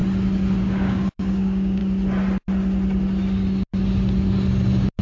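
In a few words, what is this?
hum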